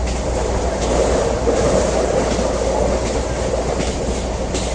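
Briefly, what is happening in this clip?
Train running on the rails.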